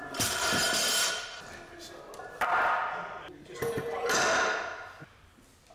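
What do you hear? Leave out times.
A loaded barbell with bumper plates being deadlifted for reps, heard as a dozen or so separate knocks and clanks of bar and plates, some sharp and ringing. Grunts and heavy breaths from the lifter come between them.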